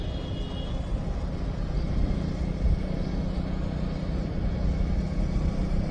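Motorcycle engine running steadily at cruising speed, heard from the rider's seat under a rough, low rumble of road noise.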